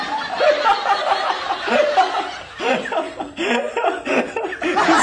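Hearty laughter: a man laughing in a long run of chuckles, with a short lull partway through.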